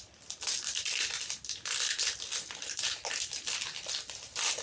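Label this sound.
card pack wrapper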